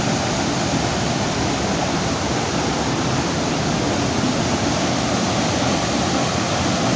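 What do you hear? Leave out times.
Steady rush of water from a waterfall and its rocky stream.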